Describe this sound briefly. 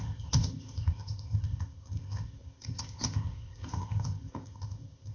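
Computer keyboard typing: irregular, fairly quiet keystroke clicks in quick runs with brief pauses, over a low rumble.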